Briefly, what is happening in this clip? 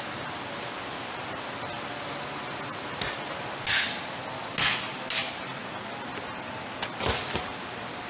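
Machete chopping through a sapling to cut a pole: about eight sharp, irregularly spaced strikes.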